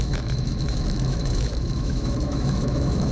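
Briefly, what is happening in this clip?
Steady wind and road rumble on a moving camera, heavy and low, with a faint constant high whine above it.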